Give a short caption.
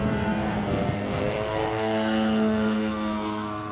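Radio-control model airplane's engine running in flight overhead.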